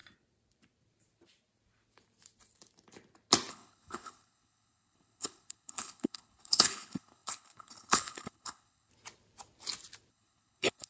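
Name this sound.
slime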